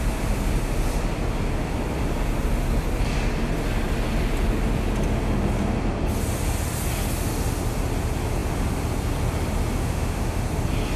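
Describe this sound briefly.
Truck-mounted crane's engine running steadily during the lift, a loud continuous drone with no breaks.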